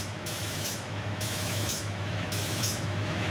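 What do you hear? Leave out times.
Compressed-air spray gun hissing.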